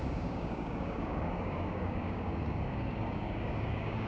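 A car driving along a road, heard from inside the cabin: a steady low engine hum under even tyre and road noise.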